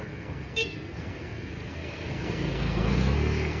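Street traffic noise with a motor vehicle's engine rumble swelling in the last second or so, then breaking off abruptly. A brief high-pitched squeak sounds about a second in.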